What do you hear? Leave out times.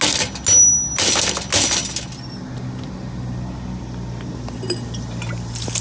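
A series of sharp clinks and clatters of hard objects.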